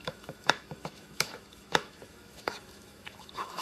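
A metal utensil knocking and scraping against a bowl while chopping up and mashing thick tuna salad with boiled egg. Sharp, irregular clicks come about every half second.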